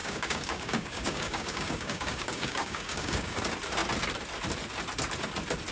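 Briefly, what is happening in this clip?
Rain falling on a small sailboat's cabin roof, heard from inside the cabin.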